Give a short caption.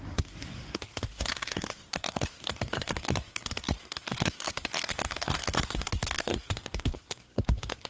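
Ground fountain firework spraying sparks with a steady hiss.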